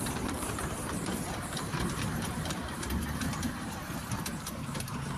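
Miniature steam locomotive running past close by with a passenger car: a steady low rumble, a high hiss near the start, and many sharp, irregular clicks of wheels and running gear on the small-gauge track.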